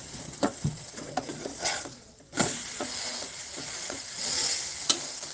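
Semolina pancake sizzling in hot oil in a nonstick frying pan, with light clicks and scrapes as a spatula presses it down against the pan. The sizzle breaks off briefly about two seconds in, then comes back a little louder.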